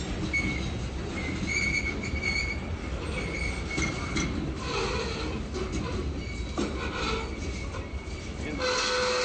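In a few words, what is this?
freight train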